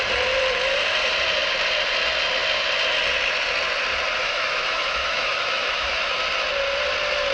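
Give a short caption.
Traxxas TRX4 rock crawler's electric motor and drivetrain, fitted with front overdrive and rear underdrive gears, running with the wheels spinning free in the air: a steady gear whine that wavers slightly in pitch as the throttle varies.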